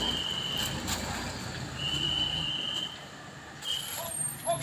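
Street traffic: a vehicle engine rumbling close by, fading out about halfway through. A high, steady tone sounds three times, the first about a second long.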